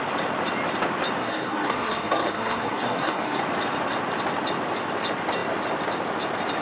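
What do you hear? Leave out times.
A Meadows circular sawmill running loudly and steadily, its belt-driven saw and power unit making a dense mechanical noise.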